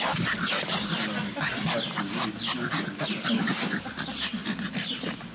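Chow chow puppy panting close to the microphone, amid many short clicks and rustles.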